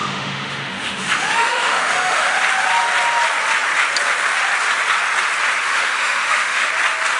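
Large audience applauding after a choral performance. The clapping swells in about a second after the last sung chord's echo fades, then holds steady and dense, with a few voices calling out as it begins.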